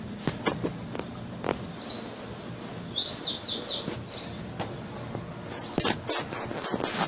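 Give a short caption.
Small birds chirping: short high chirps now and then.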